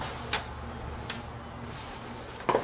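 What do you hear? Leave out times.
Scattered clicks and knocks of a person walking in through a house's front door.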